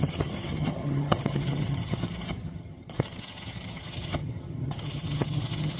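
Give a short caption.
Stick (arc) welding on steel angle iron: the electrode's arc crackles steadily in long runs with a low hum under parts of it, breaking off and restarting a few times.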